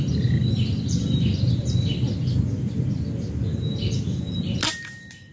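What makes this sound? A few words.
air rifle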